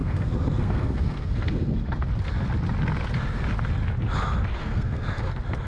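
Wind buffeting the microphone on a fast mountain bike descent: a steady loud rumble with scattered clicks and knocks from the bike over rough ground, and a brief burst of louder crackling hiss about four seconds in.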